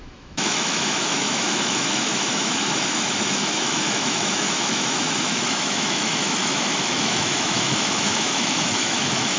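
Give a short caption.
Small mountain stream cascading over rocks, a loud steady rush of water whose tone changes abruptly several times as the shots change.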